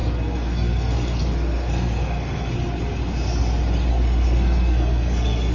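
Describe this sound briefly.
Steady low rumble of city background noise, with a faint hum underneath.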